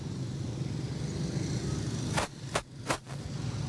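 Steady low rumble of slow, congested road traffic with engines running. Three sharp clicks come in the second half.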